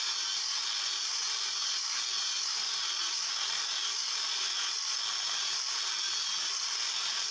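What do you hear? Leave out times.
Angle grinder with a cutting disc running under load, cutting into a refrigerator compressor's metal casing in a steady, unbroken high whine.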